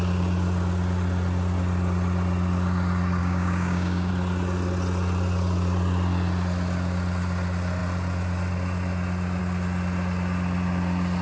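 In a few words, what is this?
plate compactor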